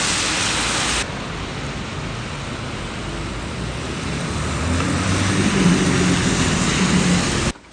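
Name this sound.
rain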